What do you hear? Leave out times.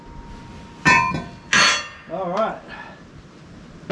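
Hand work at a portable sawmill bed with the engine off: a scraping rub.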